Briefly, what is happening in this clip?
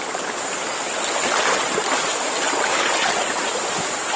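People wading through a shallow river.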